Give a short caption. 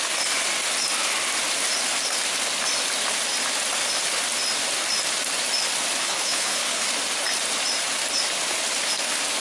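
Steady rain falling on leaves, with single drops ticking sharply now and then.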